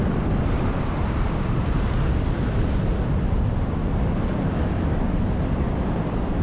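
Strong wind buffeting the microphone over the steady rush of sea surf.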